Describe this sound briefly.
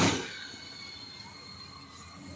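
Monster truck engine revving hard in repeated bursts, pitch climbing and falling as the throttle opens and closes, with short lulls between.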